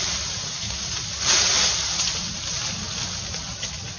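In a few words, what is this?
leaves rustling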